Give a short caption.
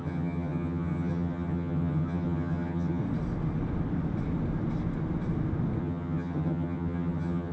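Steady road noise inside a car's cabin at highway speed: tyre rumble and engine drone, with a constant low hum and no changes.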